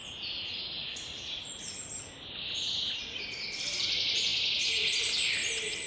Soundscapes > Nature
Forest atmosphere 003(localization Poland)
rural, atmosphere, ambient, soundscape, Poland, environmental, calm, nature, wild, birdsong, natural, background, European-forest, peaceful, outdoor, birds, ambience, forest, field-recording